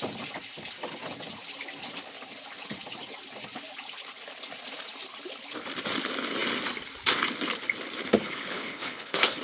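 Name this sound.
splashing water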